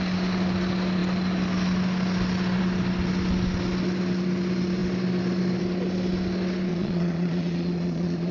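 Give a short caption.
Diesel engine of a John Deere self-propelled forage harvester running steadily under load.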